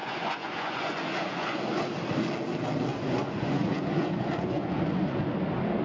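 Engine noise of a fixed-wing aircraft flying at an airshow, a steady rush that grows a little louder and lower about two seconds in.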